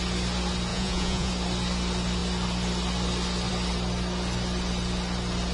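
Steady mechanical hum with an even hiss over it.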